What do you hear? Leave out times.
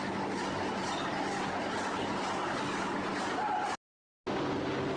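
Sawmill machinery running loud and steady: a steady hum of motors under a clattering rattle of conveyors.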